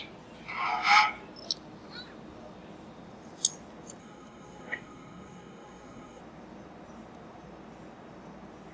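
Scattered metallic clinks and knocks from a liquid-helium transfer line being handled and lowered into a storage dewar. The clinks are loudest in the first two seconds and are followed by a few faint taps, over a low steady room background.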